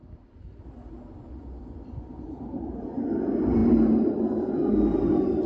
Soundscapes > Urban
final tram 10
tram, finland, hervanta